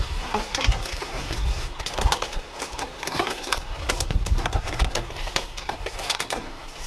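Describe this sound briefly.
Thin bamboo strips being woven and handled: clicking, creaking and rustling, with several louder bursts as the woven bamboo mat is worked on the bamboo-slat floor.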